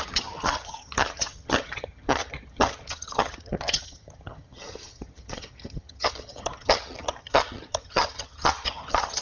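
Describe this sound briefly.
A person biting and chewing mouthfuls of chili-coated enoki mushrooms.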